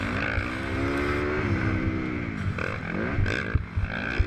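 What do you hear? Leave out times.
Honda CRF250R's 250 cc four-stroke single-cylinder engine revving up and down over and over while ridden on a dirt motocross track.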